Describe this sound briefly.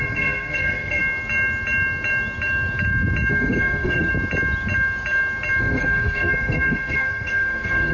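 Railway level crossing warning bell ringing continuously with fast, even strikes, while the crossing lights flash.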